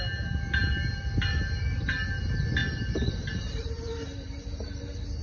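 MBTA commuter train running past close by as it comes into the station, with a steady low rumble of wheels on rail. Its bell rings about every two-thirds of a second and stops about three seconds in. A low squeal from the wheels follows in the second half.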